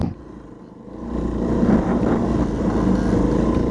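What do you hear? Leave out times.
Dirt bike engine running under way on a trail.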